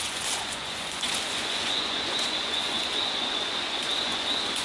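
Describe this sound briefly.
Forest ambience with a steady high-pitched drone throughout.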